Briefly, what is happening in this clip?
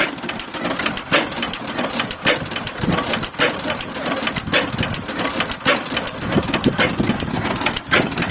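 6 HP Amanco stationary oil engine running at a slow, even pace.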